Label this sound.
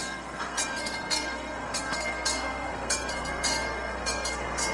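crossing bell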